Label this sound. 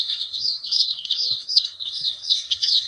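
chick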